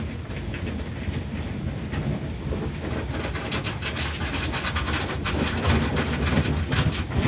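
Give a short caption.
Automatic car wash heard from inside the car: hanging soft-cloth strips and water spray rushing and slapping over the windshield and body.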